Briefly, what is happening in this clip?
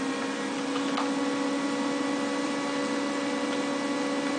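A steady electrical hum with a few overtones, its pitch and loudness wavering slightly, with a few faint clicks scattered through it.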